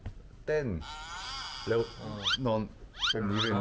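Young men talking, with a drawn-out wavering voice about a second in and quick rising vocal sounds near the end.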